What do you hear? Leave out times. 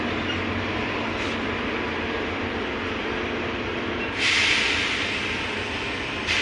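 Steady engine and road noise inside a moving air-conditioned city bus.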